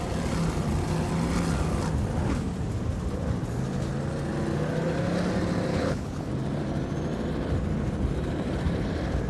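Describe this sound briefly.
Mercury Racing 1100 twin-turbo V8 engines of a 40-foot Skater catamaran running hard at speed, a loud, steady engine note.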